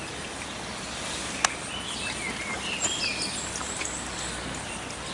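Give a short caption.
Outdoor background noise with scattered bird chirps.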